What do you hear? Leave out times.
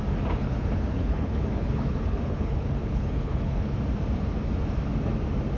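Heavy diesel engines of dump trucks and an excavator running in a steady low rumble.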